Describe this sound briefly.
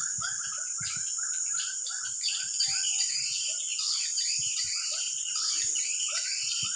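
Birds chirping and calling over and over against a steady, high-pitched drone of insects.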